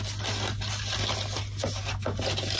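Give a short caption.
Sheets of paper rustling and being handled in short, irregular bursts, with a steady low hum underneath.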